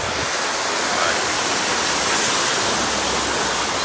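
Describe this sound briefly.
Steady rushing of water from a marine reef aquarium's circulation and filtration, an even hiss.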